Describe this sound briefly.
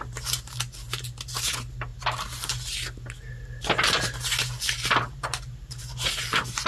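Sheets of Florentine decorative paper being handled and sorted: a quick, irregular run of paper rustles, flicks and slides, over a faint steady low hum.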